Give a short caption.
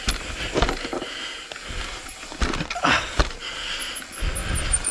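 Full-suspension mountain bike riding down a rooty dirt trail: tyres knocking over roots and the bike rattling in an uneven run of knocks and clatter.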